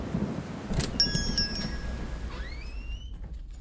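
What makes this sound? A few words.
thunderstorm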